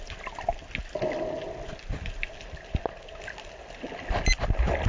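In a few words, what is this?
water splashing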